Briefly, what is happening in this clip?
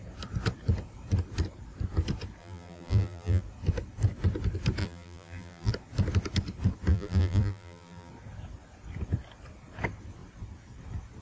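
Computer keyboard typing: irregular runs of keystrokes, each with a deep thud.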